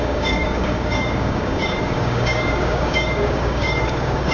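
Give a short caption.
Diesel switcher locomotive moving slowly with its engine humming low.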